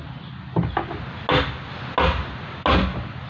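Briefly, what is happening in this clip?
A wooden mallet knocking wooden wedges along a wooden boat's gunwale.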